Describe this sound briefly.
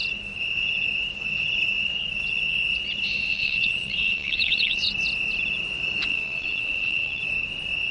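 A steady, high-pitched insect trill that holds one pitch without a break.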